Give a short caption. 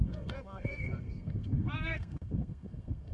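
Men's voices shouting and calling across an open football pitch, with wind rumbling on the microphone.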